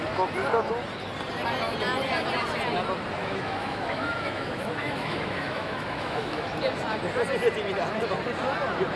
Sevilla, Provinz Sevilla, Spanien - Sevilla - Calle Campana - youth street life
In the evening in the city cenre. The sound of young people crowds in the streets walking and talking.
international city sounds - topographic field recordings and social ambiences
Sevilla, Spain, 8 October, 22:00